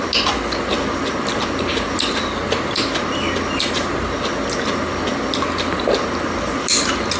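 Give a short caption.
Close-up eating sounds of chicken eaten by hand: scattered soft clicks and smacks of chewing, and of fingers picking at food on a plate, over a faint steady room hum.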